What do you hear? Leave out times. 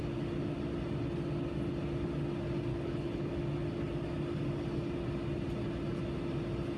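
Steady cabin hum inside an Airbus A321 parked on the ground, with one constant mid-pitched tone over a low rumble and no change in level, typical of the aircraft's air-conditioning and ground power running before pushback.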